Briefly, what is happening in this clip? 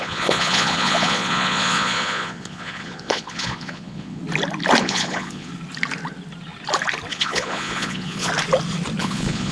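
Small spinning reel being cranked in bursts as a fish is reeled in.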